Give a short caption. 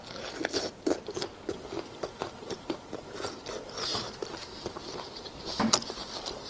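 Close-miked eating sounds of a person biting and chewing skewered food from a chili-oil broth: wet mouth clicks and chewing throughout.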